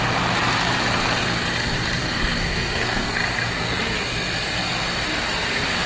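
Model train locomotive running along its track, heard from a camera riding on board: a steady, even running noise from its motor and wheels.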